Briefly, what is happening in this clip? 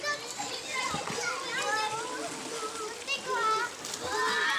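Children shouting and squealing at play in a swimming pool, several high voices overlapping, with water splashing.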